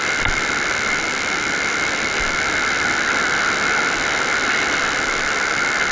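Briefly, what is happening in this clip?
Muffled wash of breaking surf heard through an action camera's waterproof housing.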